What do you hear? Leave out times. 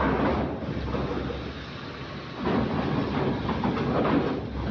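Heavy trucks driving off a ferry's bow ramp: rumbling and clanking as their wheels roll over the steel ramp plates, in two swells, over a steady low hum.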